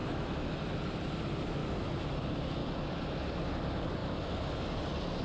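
Steady wind rush over the microphone of a moving motorbike, with its engine running evenly underneath.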